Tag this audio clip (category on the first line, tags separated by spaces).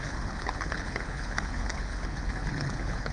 Soundscapes > Nature
phenological-recording field-recording natural-soundscape nature alice-holt-forest modified-soundscape data-to-sound raspberry-pi soundscape Dendrophone artistic-intervention weather-data sound-installation